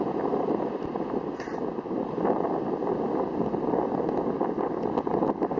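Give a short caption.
Ocean surf washing and breaking in the shallows.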